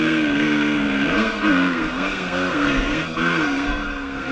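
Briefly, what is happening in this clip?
Suzuki dirt bike engine ridden hard over rough ground.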